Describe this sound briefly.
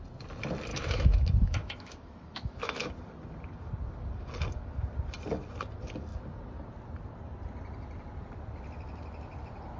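Chipmunk scrabbling inside a plastic cup: its claws click, scrape and knock against the plastic in a busy cluster.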